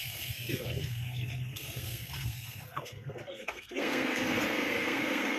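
Electric motor of a tyre repair machine humming low with scattered light clicks, then a louder steady machine drone starts abruptly about three and a half seconds in.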